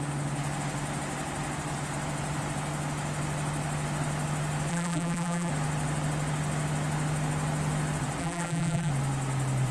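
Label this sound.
engine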